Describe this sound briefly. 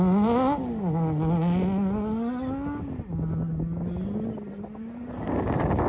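Off-road rally car's engine under hard driving, its pitch dipping, climbing and dropping again as the driver lifts, accelerates and changes gear.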